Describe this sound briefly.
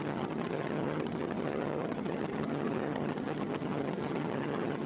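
Castillo aerial fireworks display in full barrage.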